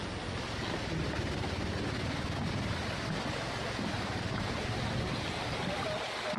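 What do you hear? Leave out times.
Shallow stream running over stones, a steady rushing sound.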